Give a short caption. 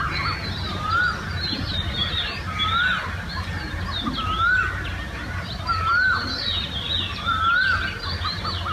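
Dawn chorus of many birds chirping and calling at once.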